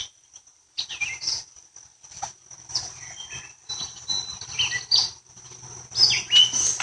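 Birds chirping in short, repeated calls over a steady high-pitched insect drone.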